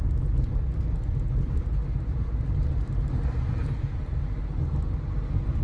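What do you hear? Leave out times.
A car driving, giving a steady low rumble of engine and road noise.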